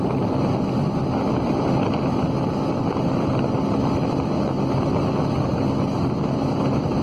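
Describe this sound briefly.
Bajaj Avenger 180's single-cylinder engine running steadily at high speed, around 110 km/h near its top speed, buried in heavy wind rush over the microphone.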